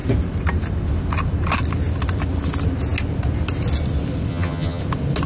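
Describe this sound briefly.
Farrier's shoe pullers clinking and scraping on a worn steel horseshoe as it is pried off the hoof: irregular sharp metallic clicks over a steady low background rumble.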